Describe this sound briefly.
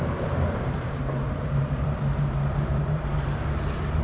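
Steady traffic noise from vehicles on a nearby road bridge: a continuous low engine hum over a wash of tyre noise.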